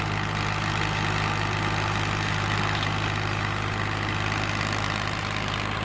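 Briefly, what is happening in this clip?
A portable screening plant and a Komatsu PC210 excavator running steadily at work: a deep, even machine hum under a constant rattle from the vibrating screen and conveyor.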